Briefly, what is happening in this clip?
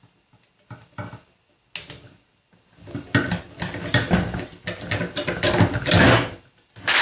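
Hand-tightening the grub screw on a stepper motor's belt pulley, with irregular clicks and clatter of metal parts being handled. The noises come in two spells.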